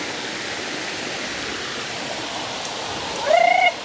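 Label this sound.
waterfall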